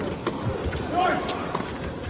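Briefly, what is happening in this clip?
Tennis rackets striking the ball in a quick doubles exchange.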